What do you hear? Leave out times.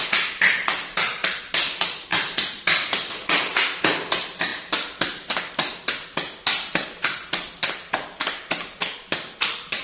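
Hands slapping a ball of wheat-flour roti dough back and forth between the palms to flatten it into a round flatbread.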